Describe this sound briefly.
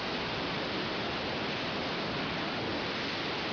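Freefall airflow rushing over the camera's microphone during a tandem skydive: loud, steady wind noise with no letup.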